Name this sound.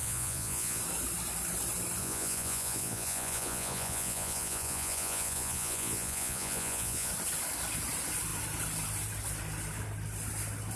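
rain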